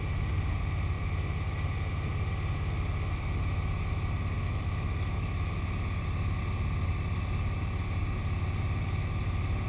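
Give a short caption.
Speedboat engine running steadily at towing speed, a constant low drone, with the rush of churned water from the boat's wake.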